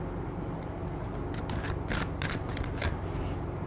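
Tarot cards being shuffled: a quick cluster of sharp clicks and snaps midway through, lasting about a second and a half.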